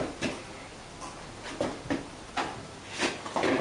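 Irregular short knocks and clunks from wheel skates and steel pull bars as a truck is hauled across a concrete floor on them, about eight in four seconds, the loudest near the end.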